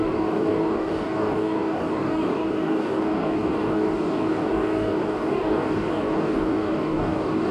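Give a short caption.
2017 Jeep Renegade Trailhawk driving steadily along a dirt road: a constant engine hum with tyre and road noise.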